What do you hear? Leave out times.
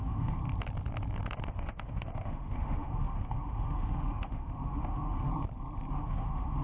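Wind rushing over a handlebar-mounted camera's microphone with tyre and road rumble from a road bicycle ridden fast, steady and loud. Scattered short clicks and rattles come through throughout.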